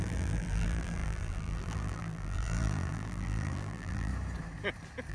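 Jeep Wrangler's engine running and pulling away, a strong low rumble that swells and falls with the throttle. A few short high squeaks come near the end.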